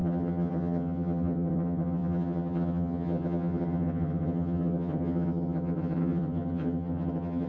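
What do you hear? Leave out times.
Luge cart rolling down a concrete track, a steady rumble.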